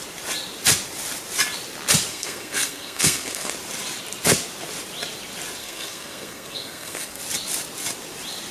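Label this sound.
digging tool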